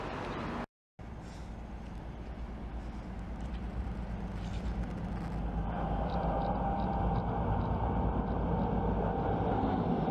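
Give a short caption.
Freight train wagons passing close by at speed: a steady rumble and rattle of wheels on the rails.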